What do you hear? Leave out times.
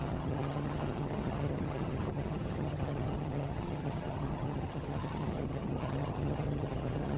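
Steady wind and road noise from a car driving at highway speed, with wind buffeting the microphone.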